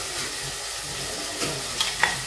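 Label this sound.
spoon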